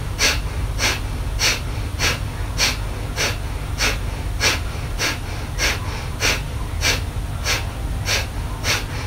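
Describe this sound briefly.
A person doing kapalabhati-style breathing: short, forceful exhales through the nose, each made by pulling the belly in, with the inhale left passive.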